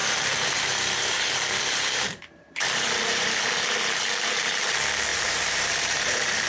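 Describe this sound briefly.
Cordless impact wrench hammering a bolt threaded through nuts welded onto a seized rear wheel bearing hub, trying to jack the hub out. It runs in three loud, steady bursts.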